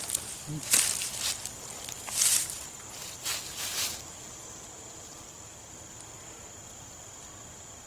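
Footsteps crunching through dry leaf litter and twigs, five or so in the first four seconds, then stopping. Under them, a steady high-pitched insect drone.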